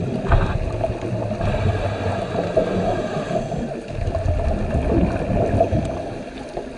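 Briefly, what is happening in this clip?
Underwater noise: a steady hum with irregular low surges of moving water.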